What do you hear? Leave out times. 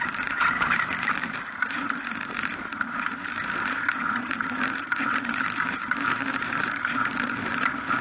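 Riding noise of a bicycle, picked up by an action camera mounted low on the bike: a steady rolling drone from the tyres on the road, with frequent small clicks and rattles from bumps.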